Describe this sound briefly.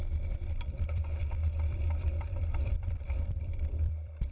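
Bicycle rolling along a dirt forest trail, heard from a camera mounted on its handlebars: a steady, loud low rumble of wind and tyre noise, with small rattles from the bike over the bumps and a faint steady whine.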